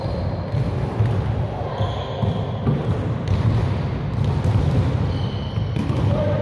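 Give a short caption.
Basketball bounced on a gym floor during one-on-one play, over a steady low hum.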